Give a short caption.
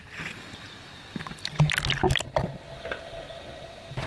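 Water splashing and sloshing around a handheld camera moving at and just under the water's surface, in two bursts of quick splashes.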